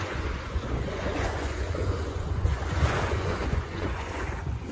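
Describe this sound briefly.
Wind buffeting the microphone, with small waves washing onto a sandy shore.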